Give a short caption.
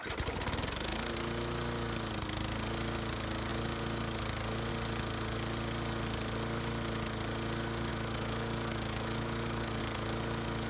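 Lawn-Boy Silver Series push mower's Tecumseh 5.5 hp engine starting up after sitting for a couple of months.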